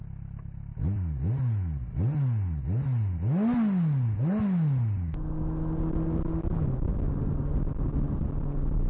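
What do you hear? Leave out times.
Kawasaki Z1000 SX inline-four running through aftermarket slip-on exhausts. It idles.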